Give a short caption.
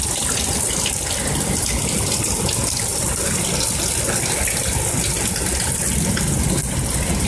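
Heavy rain pouring down in a steady hiss, with many sharp ticks of drops striking close by and water running over the flooded street.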